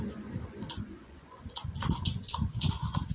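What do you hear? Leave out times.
Jackdaw pecking at food held under its foot on a balcony railing.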